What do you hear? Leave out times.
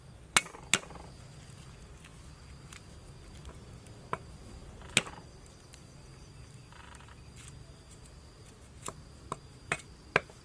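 Cleaver blade knocking on a wooden chopping board as garlic cloves are cut: a few isolated sharp strikes.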